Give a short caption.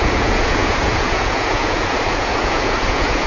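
Small waves washing and lapping over a flat sandy shore in a steady, continuous rush, with a low rumble of wind on the microphone underneath.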